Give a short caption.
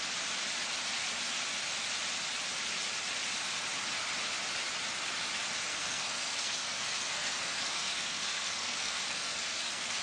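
Heavy rain pouring down, a steady, even hiss with no letup.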